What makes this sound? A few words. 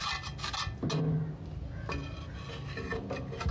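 trowel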